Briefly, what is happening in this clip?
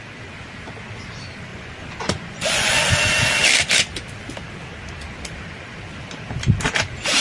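Cordless drill-driver running the bolts of a scooter's CVT cover one after another.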